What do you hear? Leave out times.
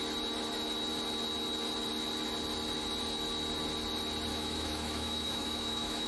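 Electric pressure washer running steadily, its motor and pump giving an even whine with a high tone over the hiss of the water jet.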